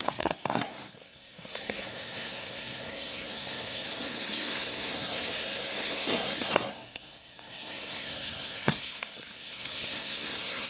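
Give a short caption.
Battery-powered toy train running on plastic track: a steady, noisy rattling whir of its small motor and wheels with scattered clicks.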